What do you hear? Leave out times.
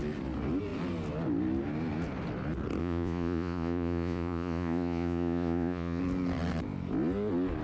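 Yamaha motocross bike's engine, heard from the bike's onboard camera.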